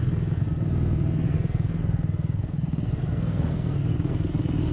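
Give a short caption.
Dirt bike engines running at low revs, with brief revs and a few sharp knocks and clatter.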